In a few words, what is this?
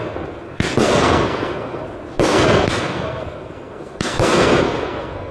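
firework cake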